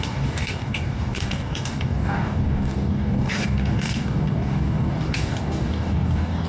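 A socket wrench working the motorcycle engine's oil drain bolt loose for an oil change, giving sharp, irregular clicks. A steady low hum runs underneath.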